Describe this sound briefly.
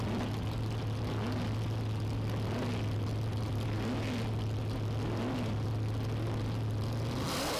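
Formula 5000 racing car's 5-litre V8 idling loudly with a steady low drone.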